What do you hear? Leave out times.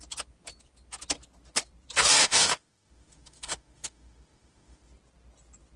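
Domestic knitting machine.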